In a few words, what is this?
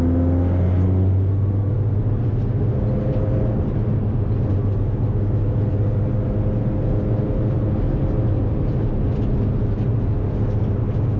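car engine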